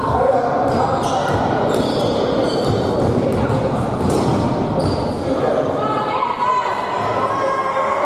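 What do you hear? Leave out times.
Sounds of a youth basketball game in a gym: many voices calling and shouting, echoing in the hall, with short squeaks of sneakers on the hardwood court.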